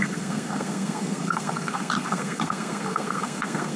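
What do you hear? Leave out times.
Underwater ambience picked up by a submerged camera: patches of faint crackling and scattered small clicks over a low steady hum.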